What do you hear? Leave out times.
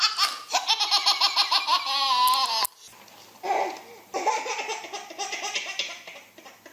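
A baby belly laughing hard in quick, pulsing bursts.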